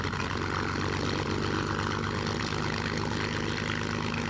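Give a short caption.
North American P-51D Mustang's Merlin V12 engine running at a steady idle, its propeller turning, with a deep even beat.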